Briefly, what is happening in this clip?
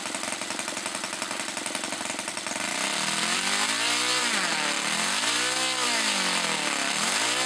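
O.S. 155 FS-a single-cylinder four-stroke glow engine turning an APC 17x8 propeller on a test stand, warming up under manual throttle.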